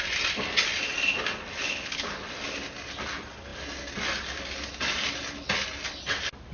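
Washed rice poured and swept by hand from a plastic bowl into a glass bowl: a continuous rustling patter of grains landing on glass, which stops about six seconds in. A few short, light knocks follow near the end.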